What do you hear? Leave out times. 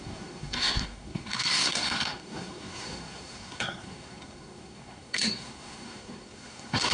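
Dry lasagna noodle pieces rustling and clicking as they are picked from a pile and laid into small ceramic pots, with a few sharp taps.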